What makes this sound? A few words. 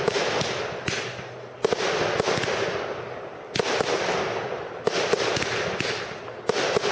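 fireworks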